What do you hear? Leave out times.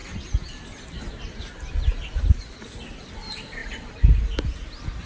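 Scattered bird chirps over outdoor background noise, with a few low thumps and rustles close to the microphone.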